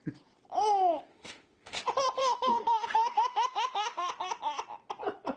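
Baby laughing hysterically at paper being torn: a squealing laugh about half a second in, then a short rip of paper sets off a long run of quick, pulsing belly laughs that taper off near the end.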